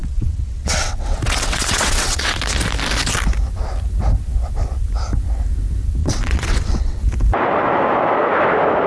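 Seal pup breathing and sniffing in short, noisy puffs close to the microphone, over a low rumble. About seven seconds in, the sound cuts abruptly to a steady hiss.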